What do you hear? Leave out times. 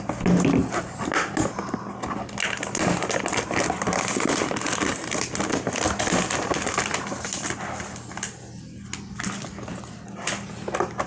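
Clear plastic shrink-wrap being torn and peeled off a cardboard trading-card box, crinkling in irregular bursts of crackles with short pauses.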